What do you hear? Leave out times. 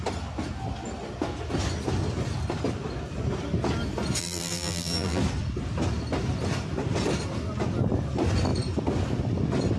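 Train wheels clattering over rail joints and points at low speed, heard at an open coach doorway, over a steady rumble of the running train.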